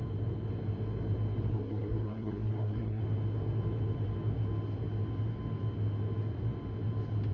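Turboprop airliner's engines running steadily, heard from inside the passenger cabin: a constant loud drone with a strong low hum, holding steady without building up.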